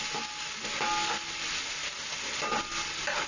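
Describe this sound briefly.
Ginger-garlic paste frying in hot oil with onions and green chillies, sizzling steadily in a metal pot, with a slotted metal spatula stirring and scraping against the pot's bottom.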